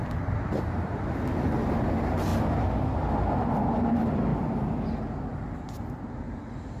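Steady outdoor road-traffic noise that swells about three and a half seconds in, as a passing vehicle would, then eases off.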